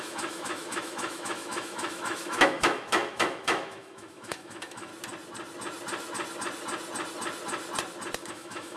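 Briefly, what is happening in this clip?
Power hammer striking a red-hot steel bar held in a V-jaw tong jig, in two quick runs of blows.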